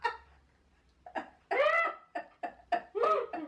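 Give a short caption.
A young woman and an elderly woman laughing hard together.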